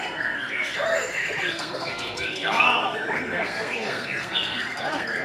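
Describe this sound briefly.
Several caged songbirds singing at once in overlapping whistled and chirped phrases, a white-rumped shama among them.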